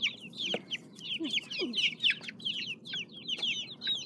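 A flock of young chicks peeping continuously: many short, high calls, each falling in pitch, several a second and overlapping.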